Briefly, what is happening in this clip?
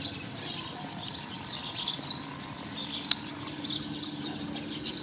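Small birds chirping repeatedly in short, irregular notes over a faint low background hum.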